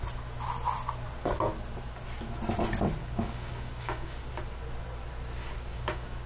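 A handful of light clicks and taps as a small circuit board with a freshly tacked pin header is handled and turned over on the bench, over a steady low hum.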